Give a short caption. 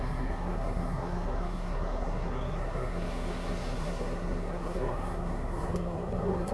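Transperth Bombardier B-series electric multiple unit running along the line: a steady rumble of wheels on rail, with a steady hum from the traction equipment.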